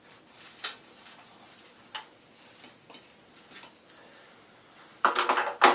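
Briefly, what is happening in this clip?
Scattered metallic clicks and clinks from a nut driver turning the green ground screw on a steel fixture mounting strap in a ceiling box.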